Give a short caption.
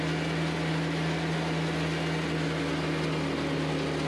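Tractor engine and a trailer-mounted straw blower running together at a steady, unchanging pitch as straw bales are fed in, chopped and blown out through a hose as mulch.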